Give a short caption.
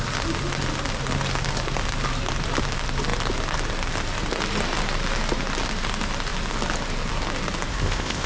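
Steady rain falling and hitting surfaces, with many separate drop ticks.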